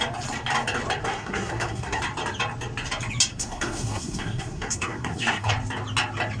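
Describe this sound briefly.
A flock of hens clucking softly while they peck feed from a metal trough, their beaks giving a fast, irregular patter of taps.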